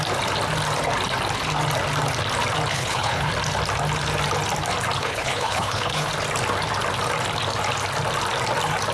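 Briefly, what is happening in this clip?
Water from a small tabletop fountain's spout trickling and splashing steadily into a pebble-filled basin, with a low hum underneath.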